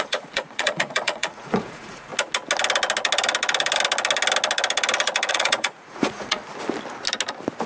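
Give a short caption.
A motor-driven winch on an A-frame gin pole runs in three stretches, stopping suddenly each time, as it hoists a strapped log up onto the wall. Sharp knocks and clatters of the log and rigging come in the pauses between runs.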